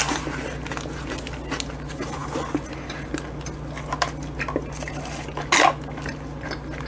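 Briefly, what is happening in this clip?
Close-miked chewing of a sandwich with soft crunching and crinkling of its paper wrapper.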